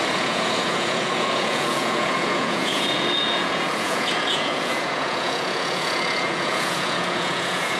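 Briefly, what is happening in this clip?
Steady street traffic: a dense mix of vehicle engines and road noise.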